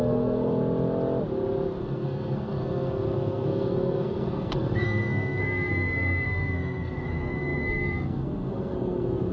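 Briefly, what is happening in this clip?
Car engine under hard acceleration, heard from inside the cabin.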